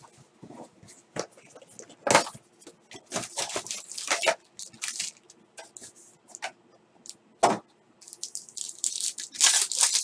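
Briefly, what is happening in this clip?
Plastic shrink wrap crinkling and tearing as it is stripped off a sealed trading-card box, in repeated short bursts, with two sharp knocks of the cardboard box being handled.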